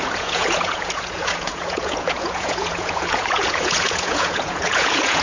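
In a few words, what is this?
waves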